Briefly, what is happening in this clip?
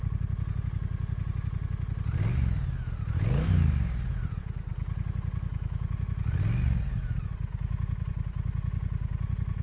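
Triumph Thruxton R's 1200 cc parallel-twin engine idling steadily, with six quick throttle blips, each revving up and dropping straight back to idle.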